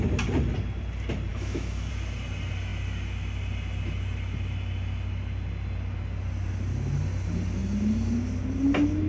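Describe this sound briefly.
Mizuma Railway electric train on the move: a steady low running hum with sharp clicks of the wheels over rail joints.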